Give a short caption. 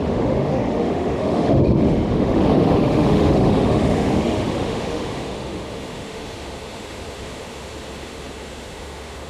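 Ocean surf breaking and washing up a sandy beach, rising and falling in swells.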